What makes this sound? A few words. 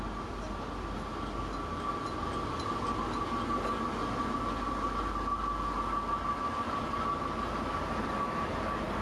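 diesel railcar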